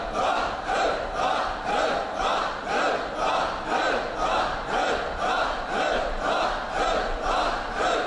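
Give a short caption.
Group of men chanting in unison in Sikh kirtan simran.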